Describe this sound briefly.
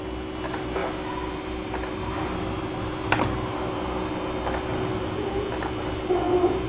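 Sparse, faint clicks of a computer mouse and keyboard being used.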